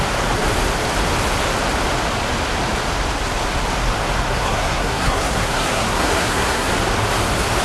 Gushan, Kaohsiung - The sound of the waves